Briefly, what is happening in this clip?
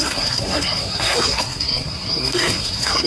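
Frogs croaking in short runs of two or three calls, over a steady high-pitched trill and light water lapping and dripping.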